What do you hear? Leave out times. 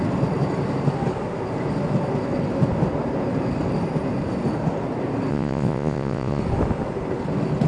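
Loud rush and rumble of a passenger train running past on the neighbouring track, heard from an open coach doorway.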